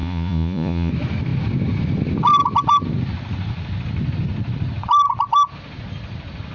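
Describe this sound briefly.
Zebra dove (perkutut) cooing.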